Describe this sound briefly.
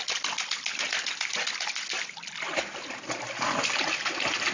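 Pool water splashing and sloshing as a pit bull paddles through it.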